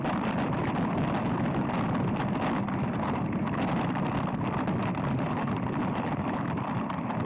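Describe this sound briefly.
Loud, steady wind buffeting and rumble on the microphone of a camera riding on a mountain bike over a rough dirt trail, with the rattle and jolting of the ride mixed in.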